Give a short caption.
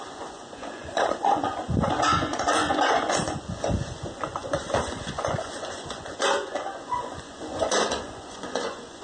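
Metal paper-log briquette press being handled.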